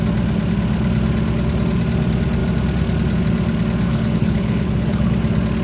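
Off-road 4x4 engine idling steadily, a continuous low rumble with no revving.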